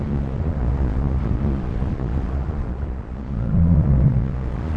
Ambiance Wind Strong Warehouse Loop
Loop - Strong wind into a Warehouse (metal rattles & movements)
Gears: Zoom H5 - Rode NT4 (designed sounds)
ambiance, ambiant, ambient, atmosphere, background, background-sound, blowing, gust, house, howling, loop, metal, metallic, storm, strong, warehouse, white-noise, wind, windy